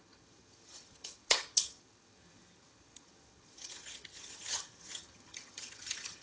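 Paper napkin crinkling and rustling as it is pulled out and handled, from about three and a half seconds in. Before that come two sharp clicks about a quarter second apart, the loudest sounds here.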